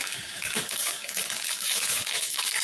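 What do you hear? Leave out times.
Foil wrapper of a baseball card pack crinkling and tearing as it is opened by hand.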